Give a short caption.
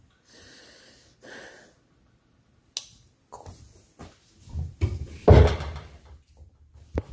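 Handling noise from a phone being moved and picked up.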